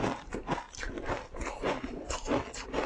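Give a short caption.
Ice being crunched and chewed close to the microphone: a fast, irregular run of crisp crunches without a break.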